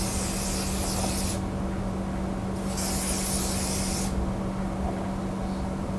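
Aerosol hairspray can spraying onto hair in two hissing bursts of about a second and a half each, with a short pause between them.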